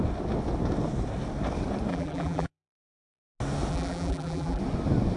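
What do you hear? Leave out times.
Wind buffeting the microphone over running water and the drone of a jet ski engine out on open water.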